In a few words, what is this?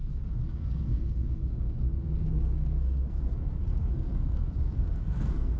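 car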